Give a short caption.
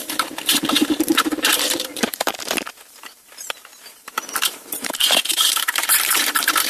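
Close handling noise of hands working on a motorcycle's wiring and plastic parts: rapid small clicks, scratches and rustling as the exhaust-valve servo motor and its cables are pulled free. It comes in three busy spells with short pauses between.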